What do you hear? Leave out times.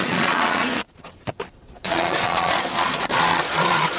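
Cordless jigsaw cutting through 3 mm plywood, its motor and reciprocating blade running steadily in long runs. It stops and restarts several times.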